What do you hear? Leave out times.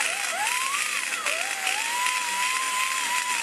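Die grinder with a cutter running at very slow speed, grinding the aluminum valve guide boss inside an LT-1 cylinder head port.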